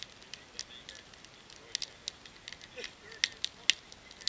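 Split-wood campfire crackling, with irregular sharp snaps and pops that come thickest about three to four seconds in.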